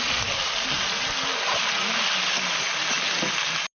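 Meat sizzling as it fries in a black iron wok over a wood fire, a steady hiss. It cuts off abruptly near the end.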